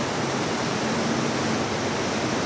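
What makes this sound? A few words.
rain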